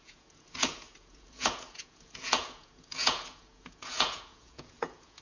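Kitchen knife chopping peeled potato into chunks on a plastic cutting board. Each cut ends in a sharp knock of the blade on the board, about once a second, seven strokes in all.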